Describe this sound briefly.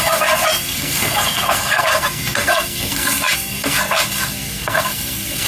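Sugar and water sizzling in a pan on a gas flame with a steady hiss.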